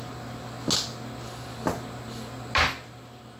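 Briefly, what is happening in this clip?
Glass test tubes knocking against the lab bench as they are handled mouth-down to drain and blot the saline.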